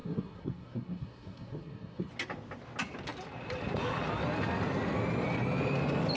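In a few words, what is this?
golf cart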